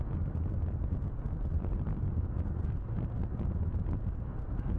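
Steady low rumble of a car driving, road and engine noise with wind buffeting the microphone.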